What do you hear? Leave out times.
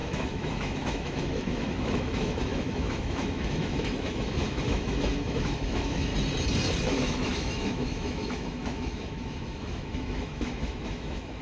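Express passenger train passing close by.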